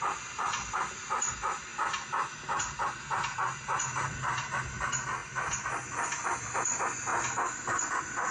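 DCC sound decoder in a Bachmann 94XX pannier tank OO gauge model playing steady steam exhaust chuffs, about four a second, with a hiss, through the locomotive's small onboard speakers as it runs along the track.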